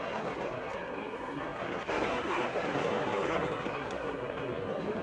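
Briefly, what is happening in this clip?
Wind rushing over a bike-mounted camera's microphone at speed, mixed with the noise of mountain-bike tyres rolling over a gravel trail: a steady, loud rush.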